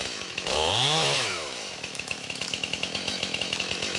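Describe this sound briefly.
Gas chainsaw hinge-cutting small trees.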